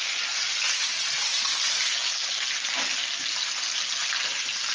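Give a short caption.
Head-on shrimp sizzling on a charcoal grill grate: a steady hiss dotted with small crackling pops.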